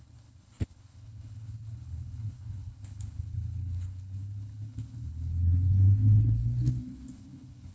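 Hand knitting: a few faint clicks of the knitting needles working the yarn, over a low rumble that builds from about a second in, is loudest near the end and then fades.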